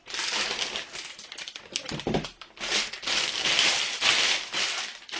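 Clear plastic bag crinkling and rustling as a car radio head unit is pulled out of it, with one thump about two seconds in.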